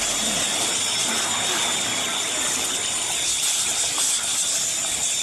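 Street ambience in the aftermath of a huge explosion: a steady rushing noise with a continuous thin high-pitched tone running through it and no distinct bangs.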